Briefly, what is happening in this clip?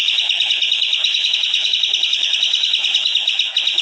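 Cucak ijo (green leafbird) singing: a few short high phrases.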